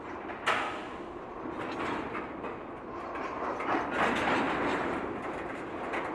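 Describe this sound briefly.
Couplers on a slow-moving freight train banging as slack runs in and out between the cars: an irregular string of sharp bangs and booms, some in quick clusters, over the rumble and clatter of steel wheels on rail.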